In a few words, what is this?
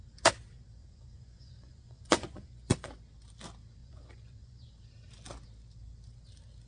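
knife strike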